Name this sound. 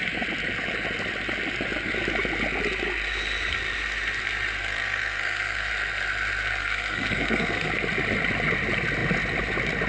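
scuba bubbles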